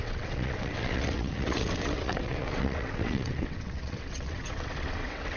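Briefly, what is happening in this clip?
Mountain bike riding down a rough trail: steady wind rush on the microphone, with tyres rumbling and the bike rattling and knocking over rocks and roots.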